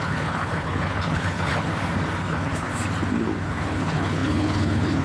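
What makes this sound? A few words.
vehicle engine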